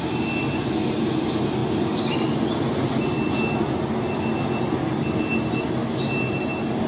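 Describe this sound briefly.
Heavy road-construction machinery running steadily, with a reversing alarm beeping in several runs of evenly spaced high beeps.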